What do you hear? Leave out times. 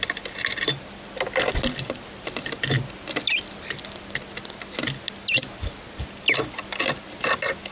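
Sparrows hopping and pecking on a wooden bird feeder close to the microphone: irregular quick taps, scratches and clicks.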